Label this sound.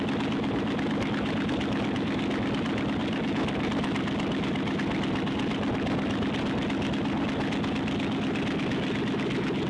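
car engine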